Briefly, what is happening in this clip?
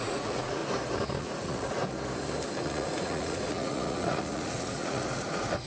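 Handheld household gas kitchen torch burning with a steady hiss as its flame sears salted pieces of pike conger.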